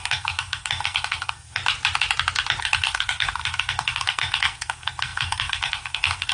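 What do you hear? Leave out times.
Fast, steady typing on a modded Akko 3098B mechanical keyboard with lubed Akko POM Pink linear switches, POM keycaps, foam and tape mods: a dense stream of keystrokes with a few short breaks.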